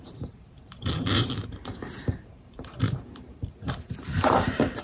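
Hands working a paper planner page: several short, scratchy bursts of rubbing on paper, with a sharp click about four seconds in.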